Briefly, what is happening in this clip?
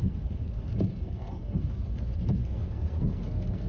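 Car driving in heavy rain: a steady low road and engine rumble with a few faint taps.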